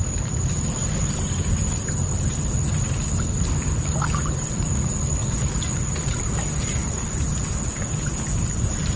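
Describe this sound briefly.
Outdoor ambience.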